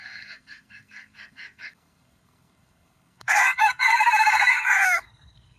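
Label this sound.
rooster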